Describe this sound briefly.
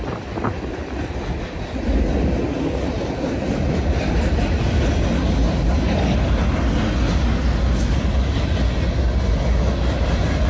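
Union Pacific manifest freight train's boxcars and empty center-beam lumber flatcars rolling past: a steady rumble of steel wheels on rail with clicks from the wheels.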